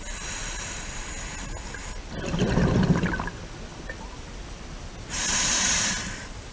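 Scuba diver breathing through a regulator underwater: a hissing inhale, then a burst of exhaled bubbles about two seconds in, then another hissing inhale near the end.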